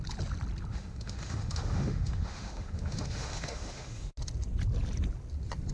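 Wind buffeting the microphone of a camera on a kayak, a loud low rumble with water sounds and many small scattered clicks and knocks. The sound cuts out for an instant about four seconds in.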